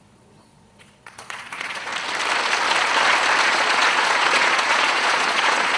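Audience applauding: a few scattered claps about half a second in, swelling within a couple of seconds into full, steady applause.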